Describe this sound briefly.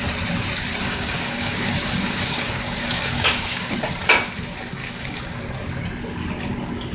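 Steady noise of a gas wok range running under a steel wok.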